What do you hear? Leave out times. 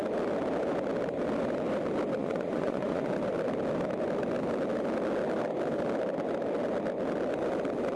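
Motor vehicle driving along a gravel road: a loud, steady rumble of tyres on gravel and wind on the microphone.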